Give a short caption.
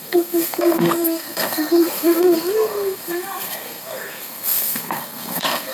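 Wax crayons being set down one at a time on paper over a wooden floor: a handful of sharp clicks and taps.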